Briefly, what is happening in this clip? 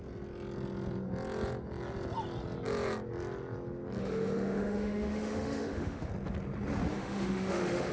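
Dodge Charger Hemi V8 accelerating hard, heard from inside the cabin. The engine note climbs again and again and drops back through the gear changes.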